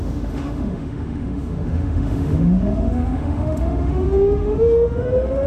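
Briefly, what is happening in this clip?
Scania L94UB city bus heard from inside the cabin.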